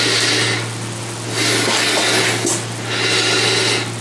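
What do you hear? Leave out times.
A man breathing heavily with the strain of holding flexing poses.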